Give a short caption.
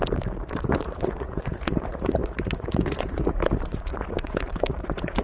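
Continuous bubbling, churning water sound full of small crackles and pops, over a low steady hum.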